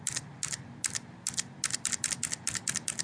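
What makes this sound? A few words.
computer keyboard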